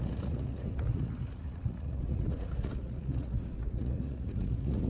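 Mountain bike rolling along a dry dirt trail: wind buffeting the microphone over steady tyre noise, with a few light clicks and rattles from the bike.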